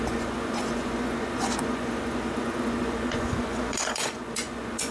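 A few sharp clinks from about four seconds in, a utensil knocking against the frying pan of sobameshi, over a steady mechanical hum.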